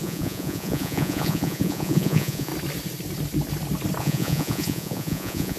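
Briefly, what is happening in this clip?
Molten wax boiling and frothing around a submerged wooden bee box: a steady low bubbling rumble with many small pops and crackles. The moisture trapped in the wood is steaming out through the hot wax.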